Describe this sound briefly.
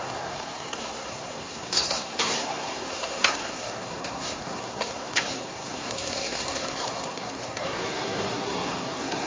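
Korean jeon (batter pancakes) frying in oil on a flat griddle, sizzling steadily.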